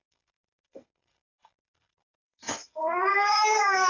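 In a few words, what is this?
cry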